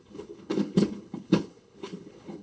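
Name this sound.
rustling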